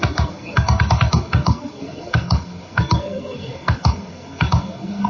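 Clicking at a computer: short, sharp clicks in small groups of two or three, with a quicker run of about ten between a half and one and a half seconds in.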